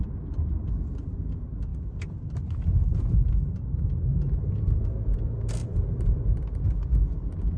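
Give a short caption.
Engine of a 2000 Pontiac Grand Prix GTP.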